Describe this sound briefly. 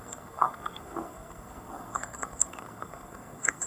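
Computer keyboard being typed on.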